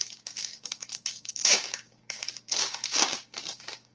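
Foil wrapper of a trading-card pack and the cards inside being handled and opened: irregular crinkling and rustling, louder a little under two seconds in and again around three seconds.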